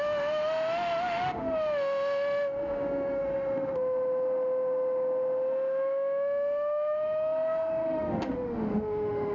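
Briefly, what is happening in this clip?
Lexus LFA's V10 engine: a low idle with two quick blips.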